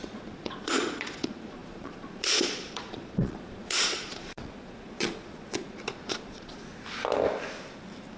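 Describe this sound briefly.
Metal pincers clicking and snapping as they pull nails from a cowboy boot's leather-board heel and pry the worn sole away, the old leather and leather board cracking and tearing as it comes off.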